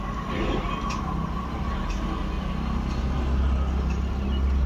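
Steady low background rumble, with a few faint ticks and rustles over it.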